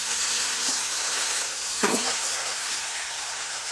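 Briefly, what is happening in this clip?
Water being poured out of a tilted plastic basin onto a concrete floor.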